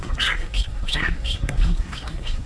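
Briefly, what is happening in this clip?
Duckling caught on a fishing lure's hook peeping in distress.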